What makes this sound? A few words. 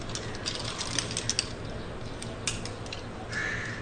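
climbing gear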